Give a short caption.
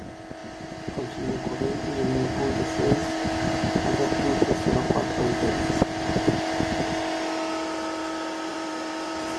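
Running TV transmitter with its cooling fan giving a steady hum made of a few even tones.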